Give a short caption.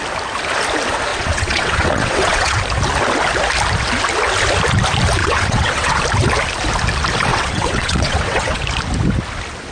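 Small waves lapping and splashing against a pebble lakeshore, with wind rumbling on the microphone in gusts.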